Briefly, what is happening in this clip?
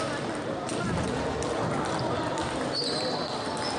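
Table tennis balls clicking on tables and bats at several tables at once, irregular ticks over the chatter of players in a large sports hall.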